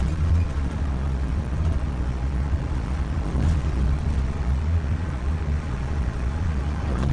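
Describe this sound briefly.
Greyhound coach running under way, heard from inside: a steady low rumble of engine and road.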